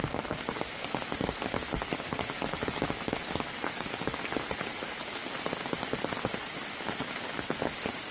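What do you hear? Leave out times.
Steady rain: a dense patter of individual drops ticking close by over an even hiss.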